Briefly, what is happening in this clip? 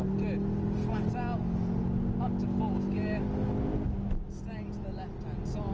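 Ford Focus RS turbocharged engine accelerating at full throttle, heard from inside the cabin.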